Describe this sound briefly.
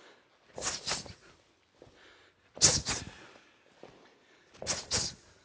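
Step-in double-punch drill.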